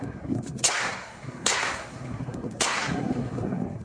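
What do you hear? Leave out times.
Seven semi-automatic shots from a 9mm Sterling Mk4 carbine at an uneven pace, each a sharp snap with a short echo after it, heard from downrange near the target. The rounds are hot handloads of 8.5 grains of Accurate No. 7 behind 115-grain bullets.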